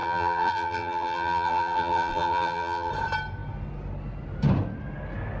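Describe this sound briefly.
Iveco boom-lift truck running, with a steady high tone over a low steady hum.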